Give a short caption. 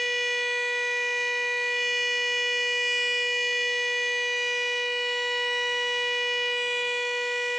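Volunteer fire station's alarm siren winding up.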